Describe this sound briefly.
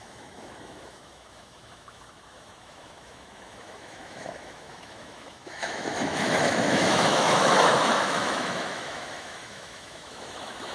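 Small waves from a glassy calm sea lapping and washing up onto the shore.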